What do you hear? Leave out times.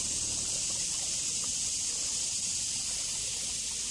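Steady high-pitched hiss of outdoor river ambience from a kayak drifting on a calm spring-fed river.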